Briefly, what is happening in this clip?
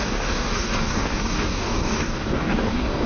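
Mountain bike riding a dirt trail: tyre rumble, rattling and wind buffeting on the chest-mounted camera's microphone, with scattered knocks.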